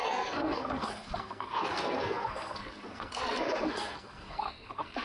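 Fast, hard paddle strokes pulling through choppy water beside an inflatable stand-up paddle board, with water splashing off the bow. About three strong surges, each a second and a half or so apart.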